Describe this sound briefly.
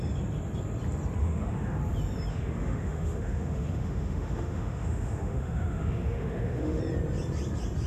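Outdoor evening ambience: scattered short bird chirps and calls over a steady low rumble, with a faint steady high insect hum.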